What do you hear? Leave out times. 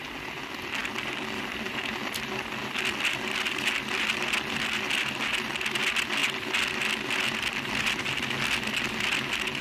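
Road bicycle freehubs ticking rapidly as riders coast in a racing bunch, over wind and tyre noise on the microphone of a bike-mounted camera.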